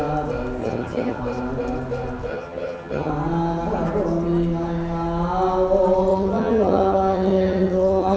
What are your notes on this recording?
Outside The Great Hero Hall, Seoul